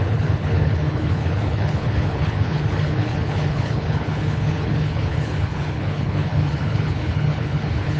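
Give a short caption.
BNSF double-stack intermodal train's container cars rolling past, a steady low rumble of steel wheels on rail.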